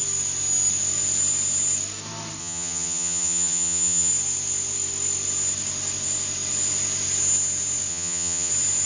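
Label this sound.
RC helicopter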